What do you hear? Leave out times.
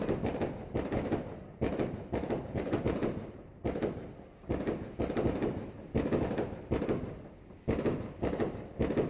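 Dense barrage of fireworks and firecrackers: many sharp bangs in quick succession, each trailing off in echo.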